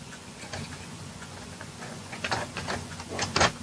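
Small plastic Lego pieces clicking and tapping as they are handled and pulled apart: a few faint clicks at first, then a quick cluster of sharper clicks, the loudest about three and a half seconds in.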